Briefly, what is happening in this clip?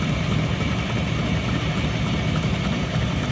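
1956 Clausing metal lathe running, its tool taking a light truing cut on a spinning PVC pipe assembly.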